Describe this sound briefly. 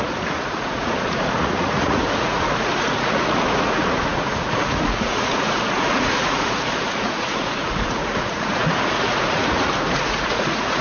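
Steady rush of sea waves and choppy water breaking and sloshing against rock ledges around the kayaks, with wind on the microphone and occasional small splashes.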